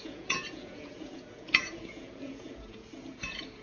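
Metal fork and knife clinking against a ceramic plate while eating, three sharp clinks with the second the loudest.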